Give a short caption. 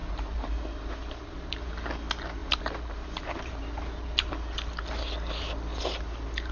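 Close-up eating sounds of chicken curry and rice eaten by hand.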